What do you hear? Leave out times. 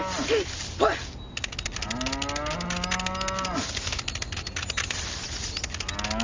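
Cattle mooing.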